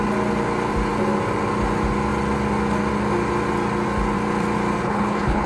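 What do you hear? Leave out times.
High-pressure drain jetter's engine-driven pump running steadily while its hose is fed down a clogged drain.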